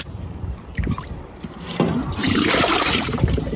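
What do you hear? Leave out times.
Tap water running steadily into a bowl as koobi, salted dried tilapia, is rinsed.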